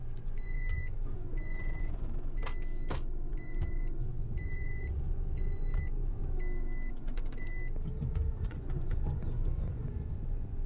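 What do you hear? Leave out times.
Isuzu front-lift truck's diesel engine running.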